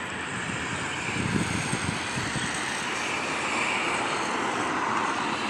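Steady outdoor rumble and hiss of vehicle noise, with a low swell about a second in.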